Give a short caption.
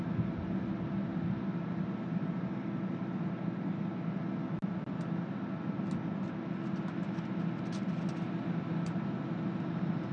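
Steady mechanical hum holding several constant tones.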